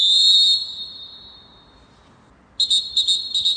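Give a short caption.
Fox 40 Classic pealess referee whistle.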